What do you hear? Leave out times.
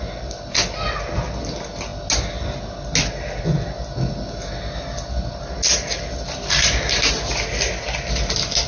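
Maggi seasoning cubes handled and crumbled by hand: a few sharp clicks.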